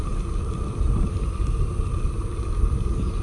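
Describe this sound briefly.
Steady low rumble of a bicycle being ridden along a paved path: tyre and frame vibration.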